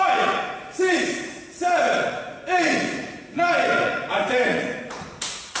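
A voice calling out in a steady rhythm, about one sharp call a second, each one falling in pitch as it fades, paced with rapid sit-ups.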